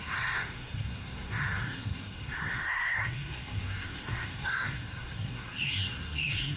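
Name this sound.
crow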